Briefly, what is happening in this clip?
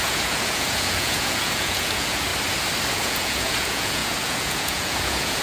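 Floodwater in a swollen river rushing steadily, an even roar of water running high and fast after heavy storm rain.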